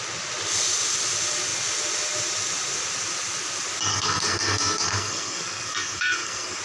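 A metal spoon clinking and scraping against a metal cooking pot in a quick cluster of clatters about four seconds in, then two single clinks about a second later, over a faint steady hiss.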